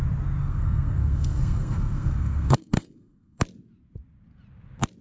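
Shotguns firing at flying Canada geese: two shots close together about two and a half seconds in, then one a second later and a last, fainter one near the end, as a goose is hit and falls. Before the shots, a steady low rumble of wind on the microphone.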